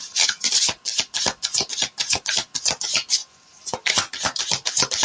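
Tarot cards being shuffled by hand: a rapid run of sharp card clicks, about six a second, with a brief pause a little past halfway.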